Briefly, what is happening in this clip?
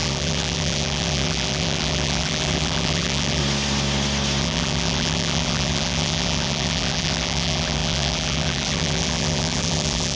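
Almond shelling machine running steadily.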